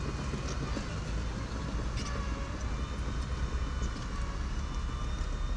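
Diesel engine of a miniature bulldozer running steadily while it works stone, with a deep rumble and a thin high whine, and a couple of faint clanks.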